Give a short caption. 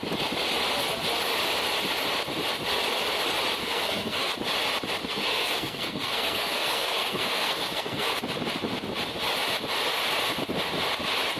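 Steady running noise of a moving train heard from the carriage, with wind buffeting the microphone in irregular gusts.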